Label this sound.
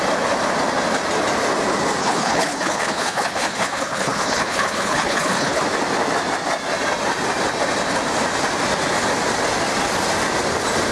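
freight train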